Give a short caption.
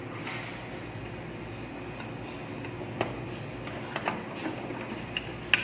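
A few small, sharp metallic clicks and ticks from a screwdriver working the terminal screws of a thermal overload relay in a motor control panel, over a steady low hum.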